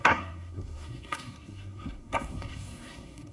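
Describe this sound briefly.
Paper and card being handled: album inclusions such as photocards and sticker sheets picked up and set aside and a photo book pressed open, giving soft rustles and light taps.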